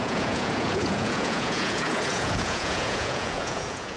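Structural steel water tower collapsing after explosive felling: a loud, continuous rumbling crash of steel and debris hitting the ground, starting to fade near the end.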